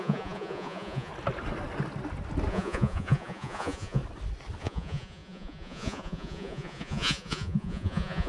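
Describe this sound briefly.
Wind rumbling on the microphone over small waves lapping among jetty rocks.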